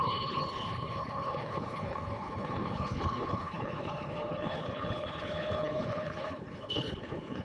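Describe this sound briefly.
Street traffic heard from inside a moving rickshaw: a vehicle motor's steady whine that slowly rises and falls in pitch.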